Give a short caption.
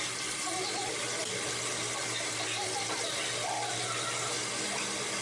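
Water running steadily in a bathroom.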